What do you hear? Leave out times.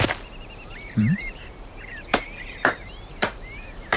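Five sharp, short knocks at uneven spacing, with faint bird chirps in between.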